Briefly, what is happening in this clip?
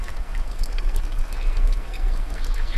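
A steady rushing noise with a deep rumble underneath, with no clear breaks.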